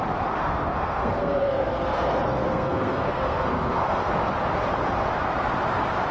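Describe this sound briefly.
Steady motorway traffic noise: the tyres and engines of lorries and cars passing in several lanes blend into a continuous wash of sound.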